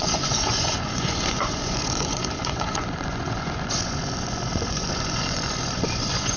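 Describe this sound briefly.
Hobby servomotors of a homemade robot arm whirring through their gears in short spells as the joints move, with quick rising whines and a few sharp clicks.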